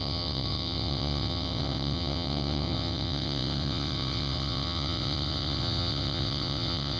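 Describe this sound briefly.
Portable fire pump's petrol engine running.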